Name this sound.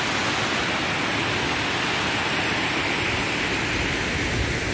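waterfall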